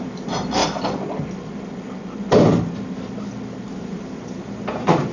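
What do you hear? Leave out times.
Scattered knocks and clinks of objects being handled.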